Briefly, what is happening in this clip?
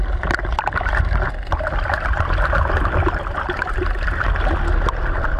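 Muffled underwater sound from a camera below the surface.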